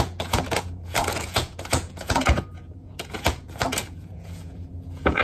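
A deck of tarot cards being shuffled by hand: a run of sharp card slaps and clicks at an uneven pace, with a brief rush of sliding cards about a second in, over a low steady hum.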